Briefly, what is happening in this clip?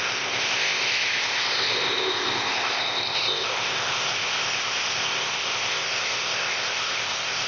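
Angle grinder with an abrasive disc running steadily against a steel plate, cleaning the metal before welding.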